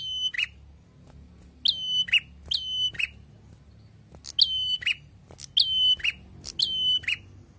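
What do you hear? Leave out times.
Caged ashy tailorbird singing.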